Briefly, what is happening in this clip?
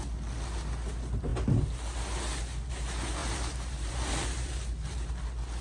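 Clear plastic bag rustling and crinkling as a bagged RC monster truck is lifted and handled.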